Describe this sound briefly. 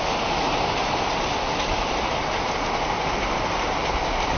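Heavy summer downpour: a steady, even hiss of pouring rain.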